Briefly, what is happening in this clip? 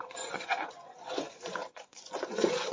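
Paper and plastic packaging rustling and crinkling as it is handled and lifted out of a box.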